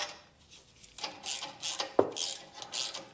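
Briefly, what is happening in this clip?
Hand ratchet clicking in short back-and-forth strokes as an exhaust hanger nut is run down.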